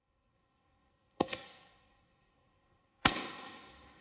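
A 60-gram, 24-shot fireworks cake (Flamingo Bombs) firing shells that break with reports: two sharp bangs about two seconds apart, the second louder, each followed by a rolling echo that fades.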